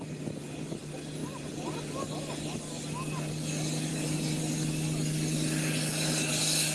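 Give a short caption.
Massey Ferguson 699 pulling tractor's diesel engine running flat out at steady high revs under load.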